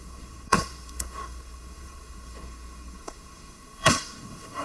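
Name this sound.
impact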